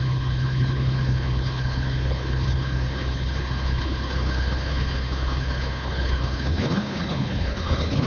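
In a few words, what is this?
motorcycle engine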